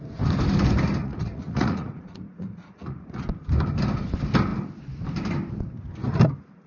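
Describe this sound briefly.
Logs being pulled off a metal trailer bed: rough wood scraping and sliding along the metal.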